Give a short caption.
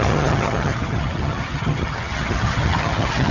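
Wind rushing over the microphone of an open safari jeep on the move, a steady loud noise with a low rumble beneath that rises and falls.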